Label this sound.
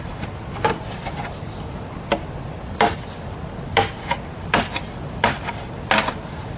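wood chopping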